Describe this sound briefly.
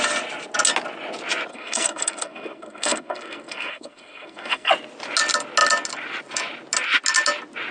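Wood lathe spinning a live-edge maple bowl with something held against the wood, a steady rubbing scrape.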